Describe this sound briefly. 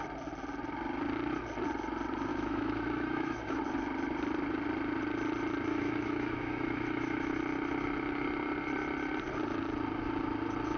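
Motorcycle engine pulling away from a standstill.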